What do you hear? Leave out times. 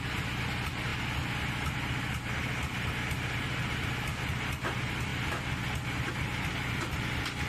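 Band sawmill machinery running steadily, an even low mechanical hum that holds without change throughout.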